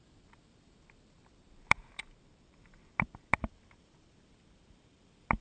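A tree climber handling his rope and climbing gear: about six sharp clicks and knocks close to the microphone, irregularly spaced, the loudest about two seconds in.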